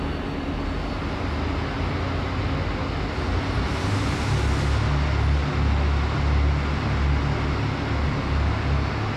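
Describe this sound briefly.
DART electric multiple unit running through a covered station, its wheels squealing in slowly gliding high tones.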